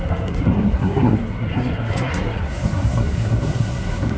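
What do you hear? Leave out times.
Haruka airport express train running, heard from inside the carriage: a steady rumble of the wheels on the rails with scattered clicks and knocks.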